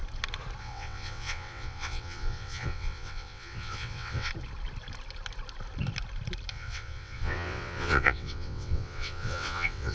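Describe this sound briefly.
Water sloshing and gurgling close to the microphone, with many scattered small knocks and clicks.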